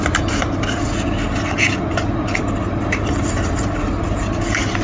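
Light handling of a small cardboard box as a little glass bottle is slid out of it: soft rubbing and scattered faint clicks over a steady low hum.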